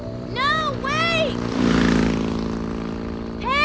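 Film soundtrack: an engine running steadily, swelling louder about two seconds in. A woman gives short, high-pitched cries, twice close together early on and once near the end.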